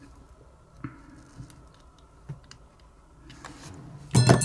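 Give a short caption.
Light clicks of small metal tools and parts being handled on a workbench.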